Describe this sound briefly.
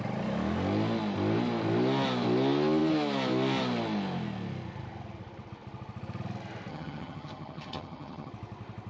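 Motor scooter engine.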